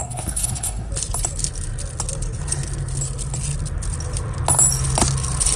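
Small metal costume-jewellery pieces clicking and clinking as they are handled and sorted, with two sharper clinks close together about four and a half seconds in.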